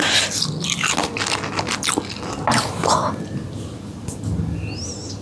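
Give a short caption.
Close-miked chewing.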